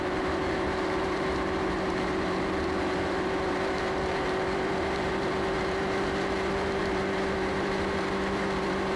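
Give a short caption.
Motorcycle engine running at steady cruising revs at motorway speed, with constant wind and road noise.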